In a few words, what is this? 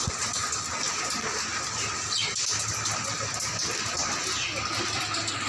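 rain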